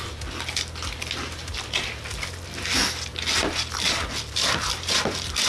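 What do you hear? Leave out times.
Cap'n Crunch cereal in milk being chewed and crunched mouthful after mouthful, an irregular crackling crunch over a steady low hum.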